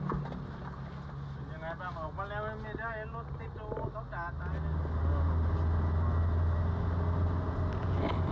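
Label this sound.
van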